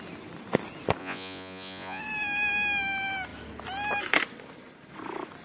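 A cat meowing: one long, even meow about two seconds in that lasts over a second, then a short meow rising in pitch about a second later.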